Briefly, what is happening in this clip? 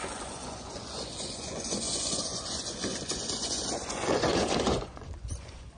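ZP1007 RC crawler driving over loose stones, gravel and dry leaves, its tyres crunching and clattering on the rocks with the motor running.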